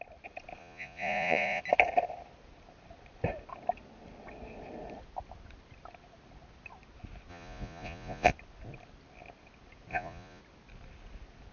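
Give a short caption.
Underwater sound of a scuba diver's breathing through the regulator.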